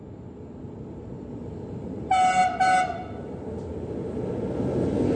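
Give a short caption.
Freight train coming into the station and rolling through.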